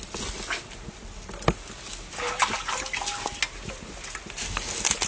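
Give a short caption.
Dry straw and litter rustling and crunching under bare feet and hands, with scattered sharp clicks and taps, some of them from the wood fire crackling.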